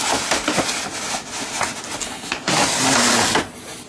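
Toy packaging being opened by hand: a clear plastic blister tray and cardboard box crackling and rustling, with scattered sharp clicks. There is a louder burst of rustling about three seconds in.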